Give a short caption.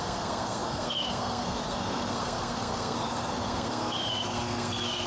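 Outdoor nature sound.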